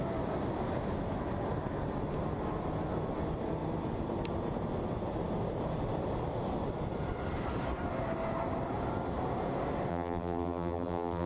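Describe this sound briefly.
Race car engine running hard under racing load, picked up by an onboard camera. It drones loudly and steadily.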